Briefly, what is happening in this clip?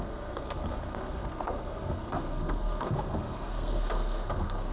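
Rain falling on a car's windshield and roof, heard from inside the car: many separate sharp drop impacts over a steady low rumble.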